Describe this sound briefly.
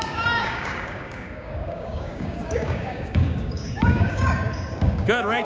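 A basketball being dribbled on a hardwood gym floor, short bounces echoing in a large gym, with voices calling out over them throughout.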